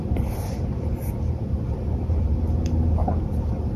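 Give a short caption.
Apple Pencil tip scratching and tapping on an iPad's glass screen in short, irregular sketching strokes, faint over a low steady hum.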